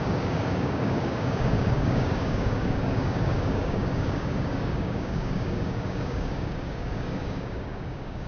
Vila Franca de Xira, Portugal - tube resonance
recorded inside a metallic ventilation tube while the train passes by. recorder:M-audio Microtrack+ Canford Audio MS preamp, microphone Akg- blue line with hyper cardioid capsule
11 April, 16:47